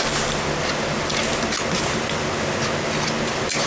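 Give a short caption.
Hand metal snips cutting and clipping the plastic wall thimble of a mini split line set.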